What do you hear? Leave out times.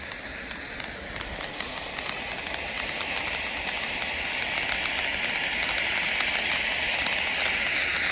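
A 12-inch cone fountain firework spraying sparks with a steady hiss.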